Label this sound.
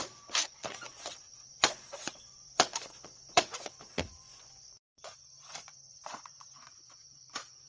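hand tool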